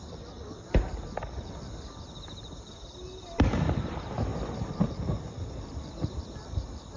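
Aerial firework shells bursting at a distance: three sharp bangs, the loudest about three and a half seconds in. A steady high chirping of field insects runs underneath.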